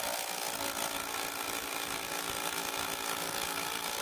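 Kobalt XTR 24V brushless impact driver in assist mode hammering steadily as it drives a screw.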